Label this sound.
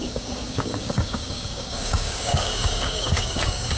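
footsteps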